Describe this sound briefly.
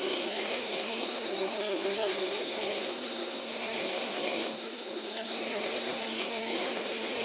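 Pressure washer running steadily and feeding a wheeled undercarriage washer, whose row of upward nozzles sprays water against the underside of a car: a steady motor hum under a strong hiss of spray.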